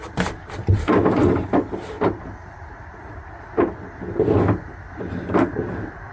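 A large dog snuffling and nuzzling against a cat's fur: a string of short, irregular sniffs and rubbing sounds, loudest about a second in.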